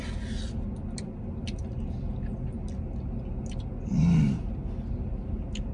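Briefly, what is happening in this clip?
Eating sounds: a plastic spoon scraping in a paper Blizzard cup, chewing and mouth sounds, over the steady low hum of a parked vehicle running, heard inside the car's cabin.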